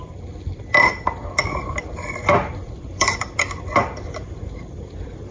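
A metal table knife clinking against a glass jam jar while scooping out jam: about seven sharp, lightly ringing clinks in a little over three seconds, the loudest near the start.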